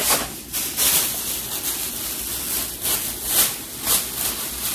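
A plastic bag rustling and crinkling as it is handled and rummaged through, in irregular swishes with a few louder crackles.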